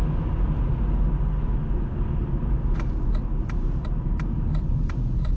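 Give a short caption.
Car driving on an open road: a steady low rumble of tyres and engine, with a faint steady whine.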